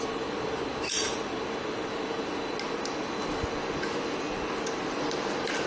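A Zippo windproof lighter being handled: one sharp click with a short ring about a second in, then a few faint clicks.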